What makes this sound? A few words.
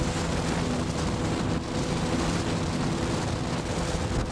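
motorboat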